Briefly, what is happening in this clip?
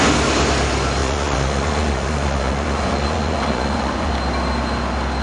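EMD F59PHI diesel locomotive pushing a commuter train away down the track: a steady low engine drone with wheel-on-rail rumble, slowly fading as it recedes.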